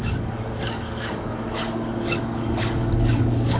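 Birds calling over and over in short, harsh, downward-sliding calls, a few each second and unevenly spaced, over a steady low hum.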